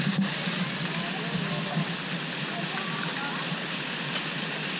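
Steady hiss of a fountain spraying into a pond, with faint voices in the background and a sharp thump about half a second in.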